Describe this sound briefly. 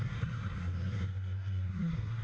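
Trabant rally car's two-stroke engine at full effort, loud throughout, its pitch climbing and dropping again and again as it is revved hard through gear changes and corners.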